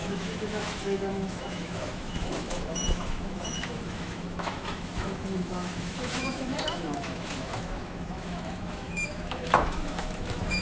Soundscapes > Indoors
GM Supermarket France
Recording of a supermarket in south of France, close to the cashier with a Zoom H5.
Cashier, Supermarket, Beep, France